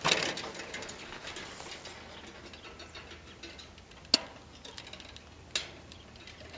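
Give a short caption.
Fixed-knot woven wire fence being worked by hand at a wooden end post: scattered metallic clicks and rattles as the vertical stays are stripped off and the line wires are wrapped and secured with T-clips.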